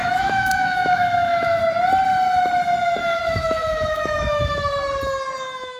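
Fire engine siren winding down: one long wailing tone whose pitch falls slowly, with a brief rise about one and a half seconds in, fading out near the end.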